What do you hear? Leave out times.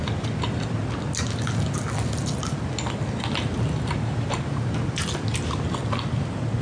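Close-miked chewing of a mouthful of breakfast food: wet mouth clicks and smacks coming irregularly, a few louder than the rest.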